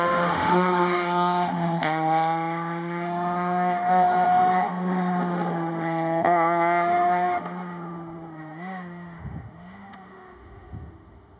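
Rally car engine revving hard on a tarmac special stage, held high with brief dips at lifts or gear changes about two, five, six and a half and seven and a half seconds in. After that it fades as the car drives away.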